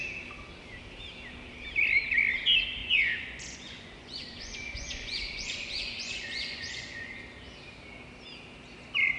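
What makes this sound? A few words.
birds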